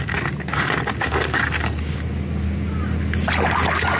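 Hand sloshing and splashing muddy water in a plastic basin while washing diecast toy cars. It starts with light knocks and trickling, and the splashing gets louder and denser about three and a half seconds in.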